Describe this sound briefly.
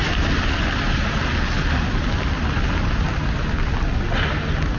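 Steady hiss of rain falling on wet pavement over a low, continuous rumble of city traffic.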